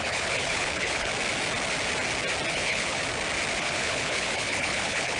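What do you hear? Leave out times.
Loud, steady rush of wind and road noise on a camera mounted low on the front fork of a Kawasaki ER-5 motorcycle riding at speed; no clear engine note stands out of the noise.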